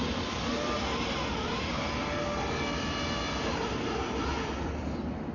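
A distant airplane engine droning steadily, its faint tones wavering slightly in pitch.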